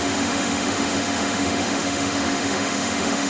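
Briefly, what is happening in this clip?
Teka front-loading washing machine spinning its drum at a steady speed with water still in the tub (a spinwash): a steady motor hum over a noisy wash.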